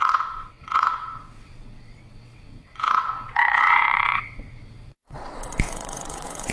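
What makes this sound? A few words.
frog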